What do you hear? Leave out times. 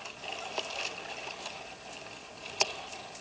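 Red-legged partridges calling: long runs of rapid clucking, ticking notes.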